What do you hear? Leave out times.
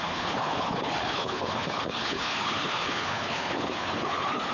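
Honda CB1100's air-cooled inline-four pulling away and accelerating into the distance, its pitch rising several times as it goes up through the gears, over steady street traffic noise.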